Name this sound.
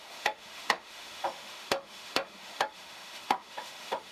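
hand tool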